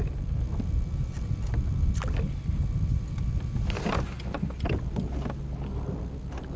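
Small clicks and clinks of fishing tackle being handled in a kayak, with a cluster of sharper clatters about three and a half seconds in, over a low steady rumble.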